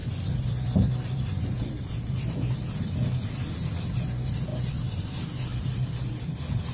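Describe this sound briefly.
Wooden rice-paddle spoon rubbing over proofing paper on an inked linoleum block, hand-burnishing a relief print.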